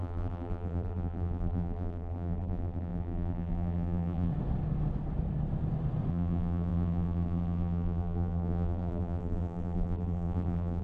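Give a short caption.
Yamaha motorcycle engine running under way at a fairly steady speed, heard from the rider's position.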